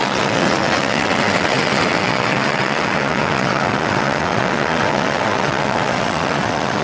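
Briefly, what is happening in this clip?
Tractor-trailers driving past: steady diesel engine and tyre noise.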